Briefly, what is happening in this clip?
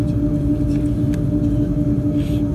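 Cabin noise inside an Airbus A330-300 taxiing: a steady low rumble with a constant hum over it.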